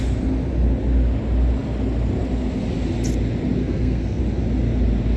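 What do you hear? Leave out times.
Road traffic on a wide city street: vehicle engines running.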